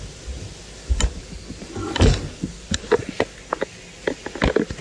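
Handling noise from the camera being picked up and moved: a string of sharp knocks and clicks. The loudest is a thump about two seconds in, with another strong knock near the end.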